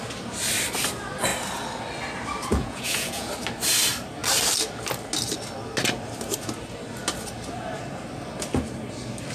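Ace LED-808 32-inch LED TV being turned over on a workbench: its plastic case and panel scrape and rustle against the bench and hands, with several sharp knocks as it is set down.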